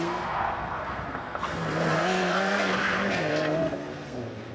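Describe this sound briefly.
Rally cars being driven hard through corners on a circuit: engines revving up and down through gear changes, with tyres squealing as they slide.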